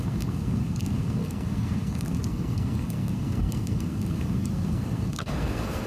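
Wood logs burning in a fire pit, crackling with scattered sharp pops over a low steady rumble.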